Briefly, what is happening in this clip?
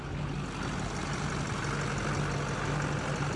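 Duramax LLY 6.6-litre V8 turbodiesel of a 2005 Chevrolet Silverado 2500HD idling steadily, still cold shortly after a cold start.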